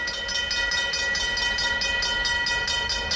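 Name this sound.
diesel train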